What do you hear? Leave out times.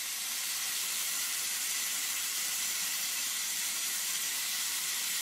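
Steady hiss of a glassblower's bench torch flame playing on glass held in it.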